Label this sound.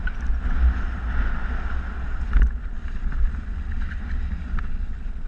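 wind noise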